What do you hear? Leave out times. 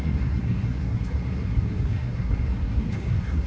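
Steady cabin rumble inside a McDonnell Douglas MD-88 airliner descending on approach, the mix of airflow and the drone of its rear-mounted JT8D turbofan engines, with a thin steady high tone above it.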